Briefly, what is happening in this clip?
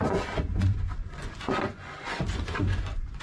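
Irregular knocks and clunks of wooden boards being handled and set down, about a dozen separate hits spaced unevenly.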